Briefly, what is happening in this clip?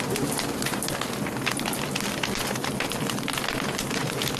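Log fire burning on a bed of embers: irregular crackles and sharp pops over a steady soft rush of flame.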